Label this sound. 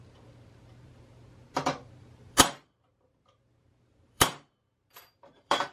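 angle grinder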